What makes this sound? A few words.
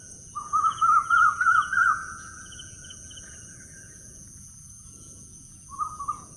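parakeet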